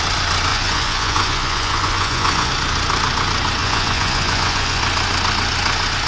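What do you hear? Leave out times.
Tractor engine running steadily at low revs.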